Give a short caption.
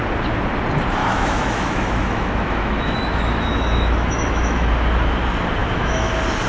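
A 287 series electric train standing at the platform, about to depart, its onboard equipment running with a steady hum and hiss.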